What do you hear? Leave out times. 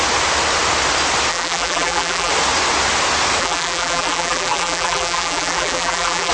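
Mountain river water rushing steadily over stones: an even, unbroken hiss.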